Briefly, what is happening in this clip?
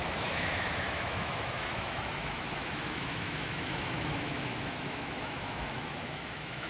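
Heavy storm surf breaking against a low sea wall and surging over a patio.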